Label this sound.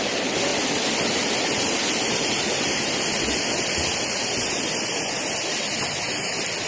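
creek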